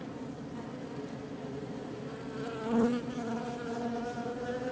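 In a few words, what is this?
bees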